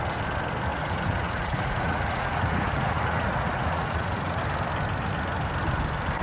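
Ford Explorer's engine running steadily under load while its tires spin in deep mud, churning and throwing it.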